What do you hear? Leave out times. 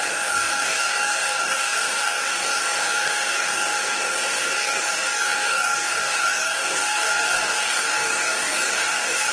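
Embossing heat gun blowing steadily with a steady whine over its airflow, melting silver pearl embossing powder on cardstock.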